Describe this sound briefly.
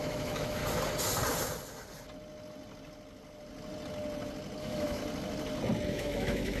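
Bulldozer engine running steadily under load while demolishing a house.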